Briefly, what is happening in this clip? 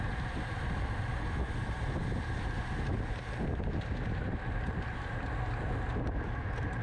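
Steady rush of wind over the microphone of a camera riding along on a road bicycle in a criterium race, with a faint steady whine through it.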